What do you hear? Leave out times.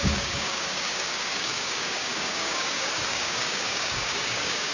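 A tall waterfall pouring down a rock face into a plunge pool: a steady, even rushing hiss.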